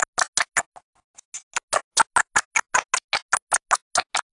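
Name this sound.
clicks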